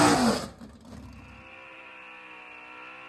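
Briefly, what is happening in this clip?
1976 Chevy Vega drag car's engine doing a burnout.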